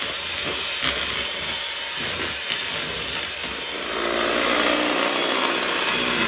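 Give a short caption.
Handheld electric mixer running, its beaters whisking chocolate cake batter in a stainless steel bowl.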